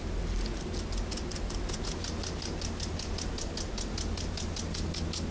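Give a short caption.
Dry flour mixture being sifted through a fine stainless-steel mesh sieve onto a countertop.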